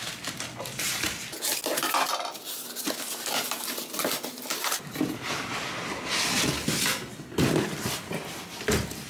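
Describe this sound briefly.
Close-up handling sounds of small objects: a string of clicks, taps and rustles, several short clips cut together.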